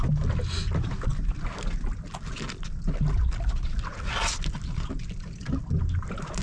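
Wind rumbling on the microphone, with short scraping and tearing sounds scattered through it as the tough skin of a triggerfish (pakol) is cut and pulled off. The loudest scrape comes about four and a half seconds in.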